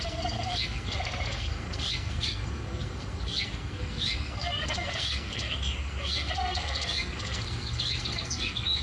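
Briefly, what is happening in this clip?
Wild songbirds chirping, many short high chirps coming one after another, over a steady low background rumble.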